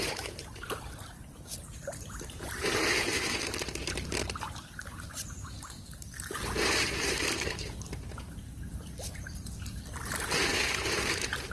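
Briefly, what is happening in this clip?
A boil of catfish rolling and splashing at the water's surface.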